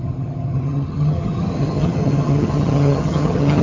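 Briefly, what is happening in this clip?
Lodal EVO garbage truck's diesel engine revving up and down several times.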